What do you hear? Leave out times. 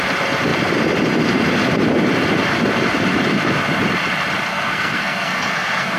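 Farm tractor engine running steadily, with wind on the microphone swelling in irregular gusts.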